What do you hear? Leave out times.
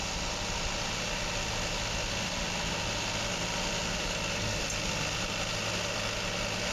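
Goldoni vineyard tractor's diesel engine running steadily as it drives up pulling a harvest trailer, growing steadily louder as it comes close.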